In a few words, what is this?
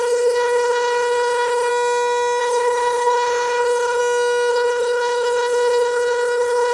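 siren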